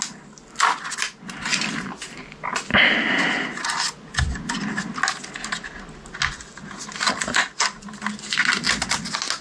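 Small plastic clicks and a short scrape of hands handling a DJI Mavic Mini drone, pulling a fitted cover or strap off it. The clicks are irregular, with a brief scraping rustle about two and a half seconds in and a quick cluster of clicks near the end.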